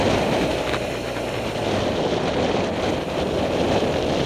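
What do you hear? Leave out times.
Road vehicle's engine running on the move under a steady rush of wind over the microphone.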